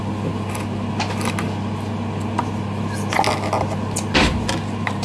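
Small plastic containers and lids being handled, with a few light clicks a little over three seconds in and one sharp clack just after four seconds. A steady low hum runs underneath.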